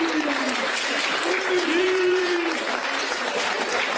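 Audience applauding steadily in a hall, with a voice calling out over it a few times in long held notes, the first falling in pitch.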